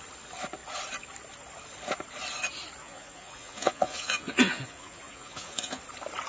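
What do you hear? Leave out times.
Cleaver slicing snakehead fish fillet, its blade knocking on a wooden chopping board in several sharp strokes.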